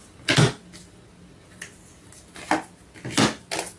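Oracle cards being laid down on a wooden table: a few short, soft taps and slaps of card on wood, one about half a second in and a small cluster near the end.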